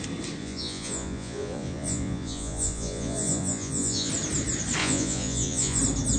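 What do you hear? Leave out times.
Small birds chirping.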